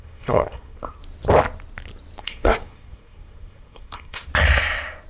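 A man gulping down a shot of soju: three swallows about a second apart, then a sharp click and a long breathy exhale after the drink.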